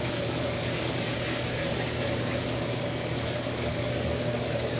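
Steady rushing roar with a constant low hum: the running equipment of a commercial wok kitchen, its burners and ventilation going.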